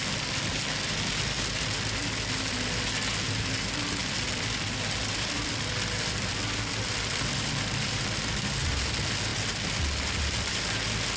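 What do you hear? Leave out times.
Heavy rain falling steadily on a car's windshield and body, heard from inside the moving car over the low, steady noise of the car on the wet road.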